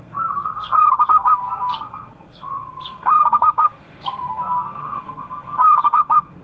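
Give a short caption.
Zebra dove (perkutut) cooing.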